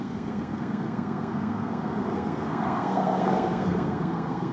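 Road traffic: a motor vehicle passing, its noise growing louder to a peak about three and a half seconds in and then fading.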